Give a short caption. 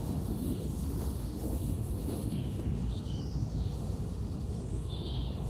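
Birds chirping and singing over a steady low outdoor rumble.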